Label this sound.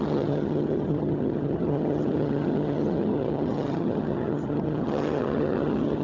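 wind and surf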